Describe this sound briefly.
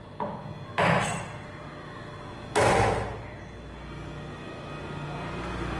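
A meat cleaver chopping raw chicken feet on a wooden chopping board: about eight heavy chops, each with a short ring.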